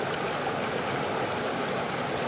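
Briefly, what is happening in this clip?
Shallow stream flowing steadily over rocks.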